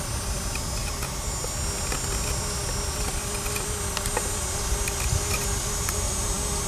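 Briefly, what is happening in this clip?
Knife shaving a wooden axe handle to take down its high spots so the axe head seats further, heard as small clicks and scrapes now and then. Behind it runs a steady high-pitched buzz.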